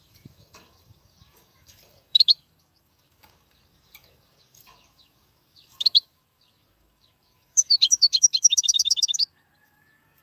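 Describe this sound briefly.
European goldfinch singing.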